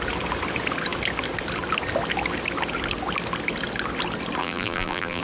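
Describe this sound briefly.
Tiered garden fountain running: water spilling from the upper stone bowl into the basin below with a steady trickling splash.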